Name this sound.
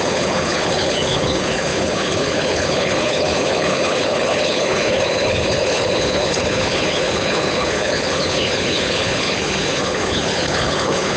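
jet engine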